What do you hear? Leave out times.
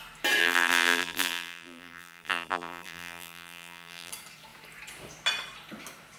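Kitchen clatter: metal utensils knocking and clinking against pots and dishes in a few sharp strikes.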